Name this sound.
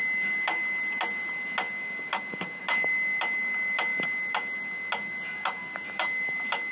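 metronome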